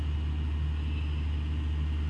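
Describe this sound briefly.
Outdoor urban ambience of steady road traffic.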